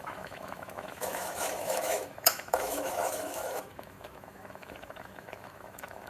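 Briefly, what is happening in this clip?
A metal spoon stirring and scraping thick tamarind and date pulp in a steel pot as it simmers, with clinks of spoon against the pot, in several spells of stirring.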